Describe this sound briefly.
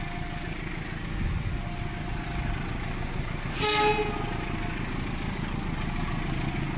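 Two diesel locomotives in double traction hauling a long parcel train away from the station and towards the listener, their engine rumble growing slowly louder.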